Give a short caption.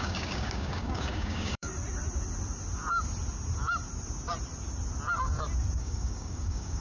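Canada geese honking.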